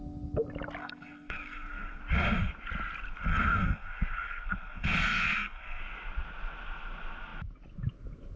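Water heard by a camera in the sea: muffled sloshing and gurgling, with three short louder surges about two, three and four and a half seconds in. The background cuts off sharply near the end.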